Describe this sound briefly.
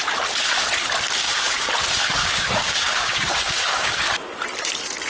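Shallow paddy-field water sloshing and splashing in irregular bursts as someone works through it by hand to catch fish.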